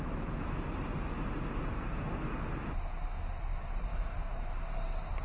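Wet-night street ambience: an even hiss of rain and traffic over a low rumble, the hiss dropping away suddenly about three seconds in.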